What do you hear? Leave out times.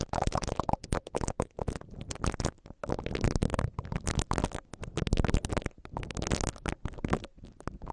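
Silicone bristle ear-pick brush rubbing and scratching directly on the mesh grilles of a stereo recorder's X/Y microphones, a dense crackling scratch close on the mic.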